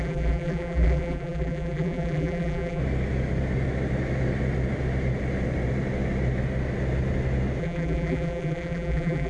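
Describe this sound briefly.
Robin HR200 light aircraft's piston engine and propeller droning steadily, heard inside the cockpit.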